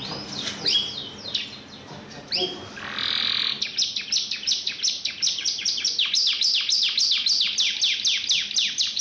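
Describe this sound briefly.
Domestic canary singing a long rolling trill of rapid, high repeated notes.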